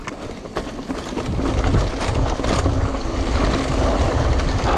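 Mountain bike rolling fast down a dirt trail strewn with dry leaves: tyres crunching over leaves and ground, the bike rattling, and wind rumbling on the microphone. It grows louder over the first two seconds as speed builds.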